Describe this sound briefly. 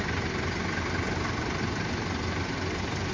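Vehicle engines running with passing road traffic.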